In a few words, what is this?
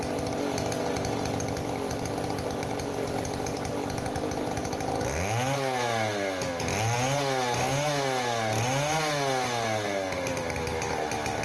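chainsaw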